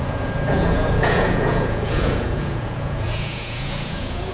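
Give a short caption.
Paris Métro MP73 rubber-tyred train standing in the station: a steady low hum.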